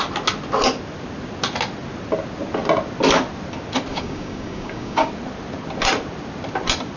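Dansette Apollo record player's autochanger going through its cycle: a run of irregular mechanical clicks and clunks, the loudest about three seconds in, then quieter near the end.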